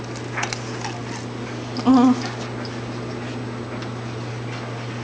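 Bull terrier taking a raw quail egg in its mouth: sparse faint clicks over a steady low hum, with one brief vocal 'mm'-like sound about two seconds in.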